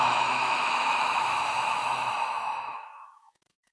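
A man's long, slow exhale, audible as a breathy rush that fades away over about three and a half seconds. It is a deliberate qigong breath-work exhale paced to the movement.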